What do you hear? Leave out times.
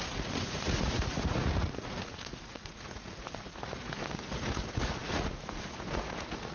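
Close, soft scratching and rustling with small crackles from ASMR ear cleaning on a microphone.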